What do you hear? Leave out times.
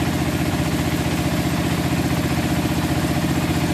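Engine of a motorised wooden river boat running at a steady, even pitch while under way, with the rush of water from the wake along the hull.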